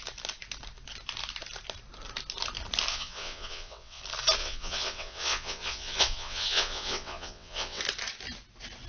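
Foil wrapper of a 40-card Panini Score football fat pack being torn open and crinkled by hand: a run of crackling rips and rustles that thins out near the end as the cards come free.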